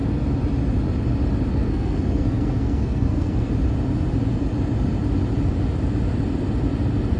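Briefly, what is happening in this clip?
Steady roar of an Airbus A321's engines and airflow, heard inside the passenger cabin during the descent to land.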